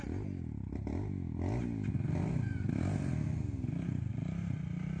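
Small street motorcycle's engine revved over and over at a standstill: its pitch climbs and drops about once a second as the throttle is blipped.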